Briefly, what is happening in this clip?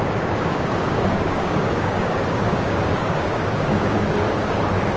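A steady, unbroken rush of water.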